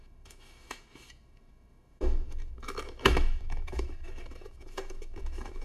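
A utility knife slitting the tape seal on a cardboard box, faint at first, then the box being opened and its cardboard tray slid out: scraping and rubbing of cardboard from about two seconds in, with a sharp snap a second later.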